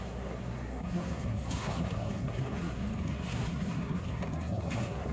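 A sailboat's engine running steadily as the boat motors out of its berth; its low note steps up and gets slightly louder about a second in, as it picks up a little speed.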